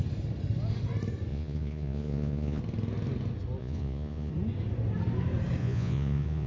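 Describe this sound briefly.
Steady low engine rumble of road traffic, with men's voices talking at times.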